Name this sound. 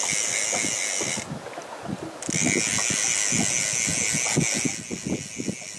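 fishing reel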